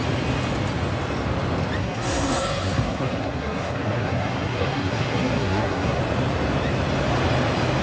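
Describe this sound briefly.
Autorack freight cars rolling past at steady speed, steel wheels rumbling and clattering over the rail joints. Brief high-pitched wheel squeals come in several times.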